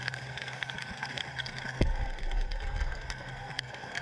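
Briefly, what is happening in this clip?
Underwater ambience picked up by a submerged camera: a steady hiss with a low hum that keeps cutting in and out.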